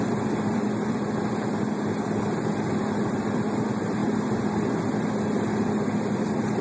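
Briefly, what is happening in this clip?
Steady drone of a tour helicopter heard from inside the cabin.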